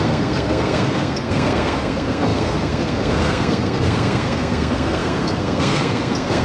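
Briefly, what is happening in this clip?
Autorack freight cars rolling past on the rails: a steady rumble and rattle of wheels and car bodies, with scattered clanks and clicks.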